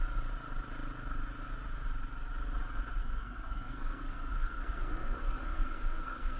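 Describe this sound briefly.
Dirt bike engine running as the bike picks its way along a rocky trail, the loudness rising and falling unevenly, with a steady high whine underneath.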